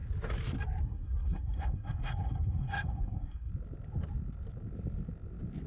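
Wind buffeting the microphone over open water as a steady low rumble. Between about a half and two and a half seconds in comes a quick run of short high-pitched squeaks over a held tone.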